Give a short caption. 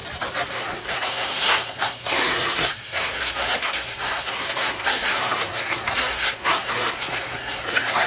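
Garden hose spray nozzle hissing as water is sprayed over a pickup truck.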